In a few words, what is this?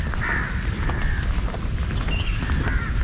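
bird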